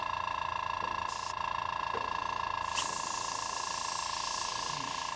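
Airbrush blowing air to push watery, flow-aid-thinned paint around the surface: a short hiss about one and a half seconds in, then a longer hiss of a couple of seconds from about three seconds in, over a steady high-pitched hum.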